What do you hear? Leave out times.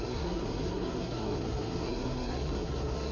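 Light single-engine propeller airplane's engine and propeller running steadily, heard from inside the cockpit, with a droning engine note over a low rumble.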